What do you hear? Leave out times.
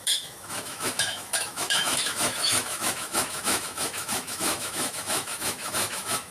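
Red cabbage being grated on a hand box grater: runs of quick rasping strokes with short pauses between them. A spoon now and then knocks sharply against a steel pot.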